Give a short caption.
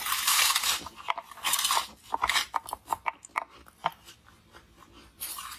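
Frosty block of ice bitten and chewed close to the microphone.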